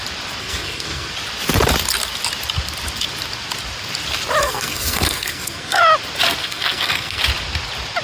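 Green parakeets at a stump nest hole giving a few short squawks that fall in pitch, two runs of them around the middle, among sharp knocks and scrapes on the wood as they clamber and peck at the stump.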